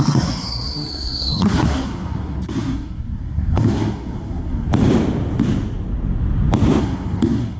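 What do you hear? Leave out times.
Aerial consumer fireworks going off.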